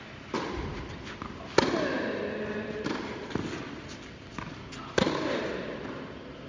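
Tennis balls struck by racquets in a rally, four hits about a second and a half apart, echoing in an indoor hall. The two loudest strikes come with a drawn-out, falling grunt from the hitter.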